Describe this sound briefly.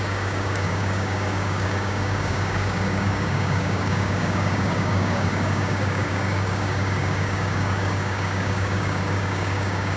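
John Deere 624K wheel loader's diesel engine running steadily while pushing against a log trailer.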